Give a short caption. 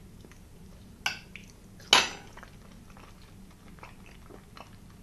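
A person chewing a bite of sausage with mustard close to the microphone: many small wet mouth clicks and smacks.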